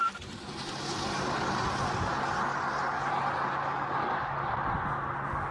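A steady rushing noise with a low hum, like a car driving. It opens with a brief high tone and a few clicks, swells over the first second, then holds and cuts off abruptly at the end.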